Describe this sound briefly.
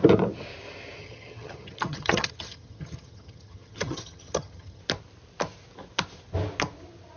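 Homemade white slime squeezed and pulled by hand, giving a run of short sticky pops and clicks.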